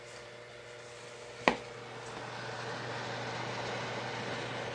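Spectrafire electric fireplace heater running with a steady electrical hum and blower noise. A click about one and a half seconds in is followed by the airflow growing louder, and another click just before the end cuts the unit off abruptly.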